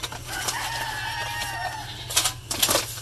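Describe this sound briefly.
Goats bleating now and then, a few separate calls, over a scatter of sharp clicks and knocks and a steady low hum.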